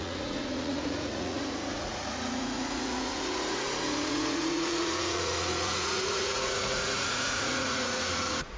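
A 1969 Camaro's LS3 V8 at full throttle on a chassis dyno, the revs climbing steadily through the pull to around 6,500 rpm. The sound cuts off suddenly near the end.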